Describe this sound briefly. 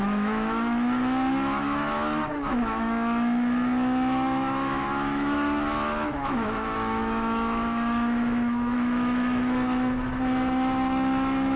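Honda Integra Type R's four-cylinder engine breathing through individual throttle bodies, accelerating hard through the gears: its loud intake note rises in pitch, drops at three gear changes.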